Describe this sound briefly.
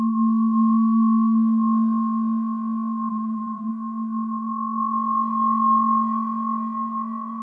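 Sustained feedback drone from the Empress Zoia Euroburo's Feedbacker patch, a reverb fed back into itself through a chain of bell filters: a steady low tone under a fainter high ringing tone.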